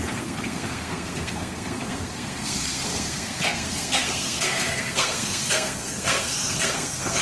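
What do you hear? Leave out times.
Double-headed steam tram locomotives approaching and passing, steam hissing and the train running louder as it nears.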